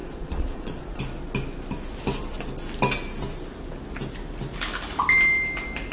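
Close-up eating sounds of ramen noodles being chewed, with scattered clicks and clinks of a metal fork against a ceramic bowl. Near the end comes a short steady high squeak lasting about a second.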